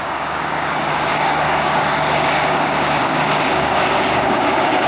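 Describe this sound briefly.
Road train (a truck hauling several trailers) driving by.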